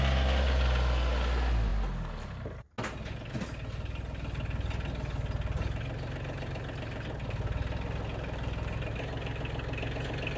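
Kubota compact tractor's diesel engine running loud and close. It cuts off abruptly about three seconds in, then an engine runs on steadily at a lower level.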